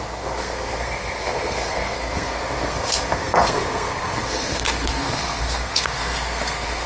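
A dog nudging a fleece blanket over a bone with its nose: a few short, soft rustles and scuffs of fabric over a faint steady hiss, the sharpest one about three and a half seconds in.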